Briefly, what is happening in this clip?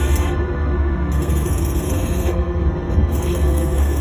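Electric arc welding on a steel seat lock: a steady sizzling hiss of the arc with a low hum beneath it.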